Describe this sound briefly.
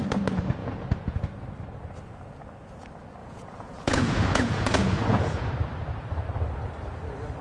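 Aerial fireworks display.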